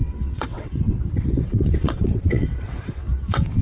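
Kitchen knife cutting button mushrooms on a wooden cutting board: three sharp knocks of the blade against the board, about a second and a half apart.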